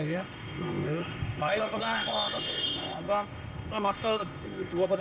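Men talking over a steady low hum, with a short high steady tone for about a second near the middle.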